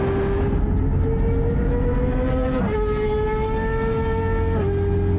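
An engine pulling hard at highway speed. Its pitch climbs steadily, then drops sharply at two quick upshifts, about halfway through and near the end, over a steady rush of wind and road noise.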